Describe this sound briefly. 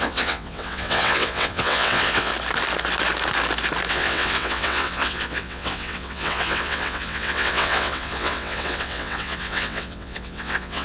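Crinkling of a plastic bag of crushed Oreo cookie crumbs as it is handled and tipped, with the crumbs scattering onto a cream layer.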